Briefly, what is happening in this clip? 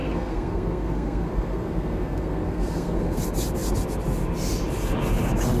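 Car cabin noise while driving.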